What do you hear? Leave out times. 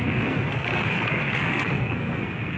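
Dirt bike engine running steadily at low revs.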